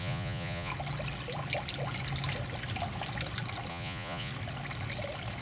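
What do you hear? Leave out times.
Water trickling steadily, with scattered small drips, under a constant high-pitched whine.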